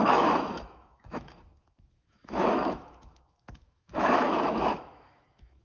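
Hands rubbing and brushing three times, each stroke under a second long and about two seconds apart, with faint handling noise between.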